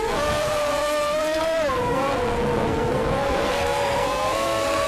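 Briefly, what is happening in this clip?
Armattan F1-4B quadcopter's Cobra 2204 2300 kV brushless motors spinning HQProp 4x4.5 propellers: a whine that swoops up and down in pitch with every throttle change, over a steady rush of air.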